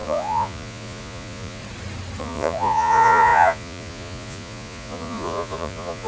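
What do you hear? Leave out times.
Hens calling while they eat: a short rising cluck.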